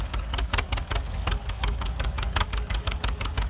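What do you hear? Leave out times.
A vintage John Deere two-cylinder tractor engine pulling a mounted plough through the soil under load, with a rapid, even exhaust beat.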